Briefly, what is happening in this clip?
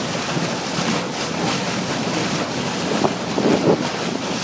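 Wind buffeting the microphone over the steady rush of water along a moving boat's hull.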